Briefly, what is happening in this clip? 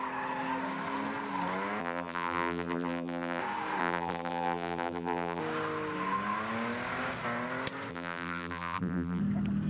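Cars drifting, their engines revving up and down over and over while the tyres squeal and skid on the pavement.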